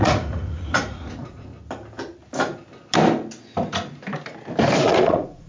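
Rummaging in a kitchen: a string of knocks and clicks as things are moved on the counter and in the cupboards, one sharp knock louder than the rest, then a painted wooden drawer sliding open with a scrape near the end.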